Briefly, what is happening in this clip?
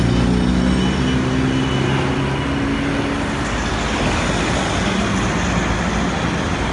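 Steady roar of an Airbus A320 airliner climbing overhead, mixed with street traffic.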